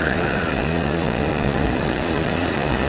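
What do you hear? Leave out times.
Airbus A380's four Rolls-Royce Trent 900 turbofans running at taxi power: a steady jet rush and rumble.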